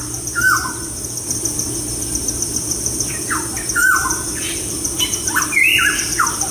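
A bird giving short chirps that fall in pitch, scattered irregularly, about a dozen in all, over a steady high insect trill.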